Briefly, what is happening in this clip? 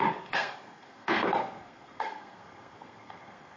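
Spoon knocking and scraping against the sides of a plastic measuring jug while stirring and scooping thick yogurt: a handful of short, sharp taps.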